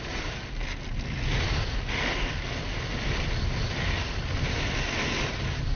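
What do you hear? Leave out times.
Hailstones pelting a glass pane in a hail storm.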